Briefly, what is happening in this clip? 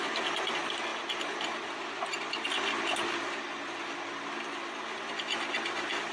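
Screwdriver tip scraping carbon buildup out of a Ford 6.0L diesel turbocharger, heard as clusters of short scratches and metal clicks.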